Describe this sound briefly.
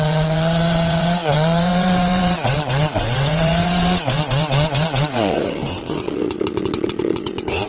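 Makita EA7900 79cc two-stroke chainsaw running at full throttle, cutting through a large log, its pitch dipping each time the chain bogs in the wood.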